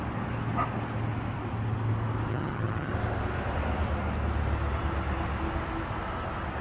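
Steady outdoor background rumble with a low hum, like distant road traffic or a running machine, and a brief faint high call about a second in.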